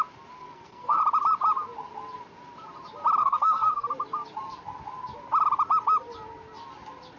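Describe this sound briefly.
Zebra dove (perkutut) cooing.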